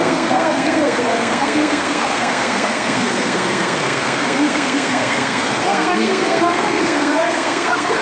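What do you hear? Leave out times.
Water running steadily through a concrete fish-rearing tank at a salmon hatchery, with indistinct voices talking over it throughout.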